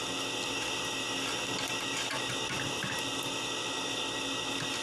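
A few light clicks and taps from handling a small circuit board, its wires and a multimeter probe inside an opened plastic boombox case, most of them bunched together near the middle, over a steady background hiss.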